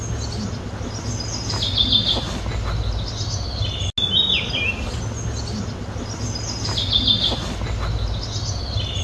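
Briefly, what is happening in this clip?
Wild birds calling.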